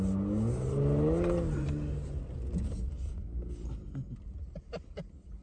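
Jeep Gladiator's engine revving up under throttle for about a second and a half, then easing off, over a steady low rumble, with a few sharp knocks later on.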